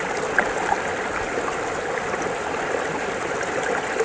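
Steady rush of flowing river water, with one faint click about half a second in.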